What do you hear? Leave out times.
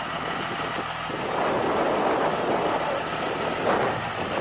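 A 2001 Dodge Ram 2500's 5.9-litre inline-six turbo diesel idles steadily, heard from outside the truck. A rushing noise lies over it and swells a few times.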